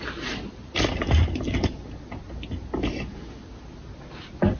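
Scattered knocks and clicks of tools and parts being handled on a wooden workbench, the loudest a second or so in, with a few lighter clicks after it and two more knocks near the end.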